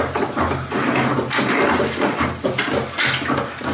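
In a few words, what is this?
steam box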